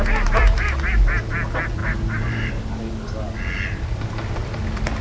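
Ducks quacking: a rapid run of about ten quacks, some five a second, fading over the first two seconds, then two longer single calls.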